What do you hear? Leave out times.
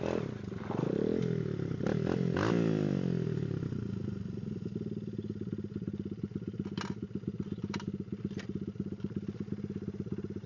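Small dirt bike's engine revving as the bike is ridden past.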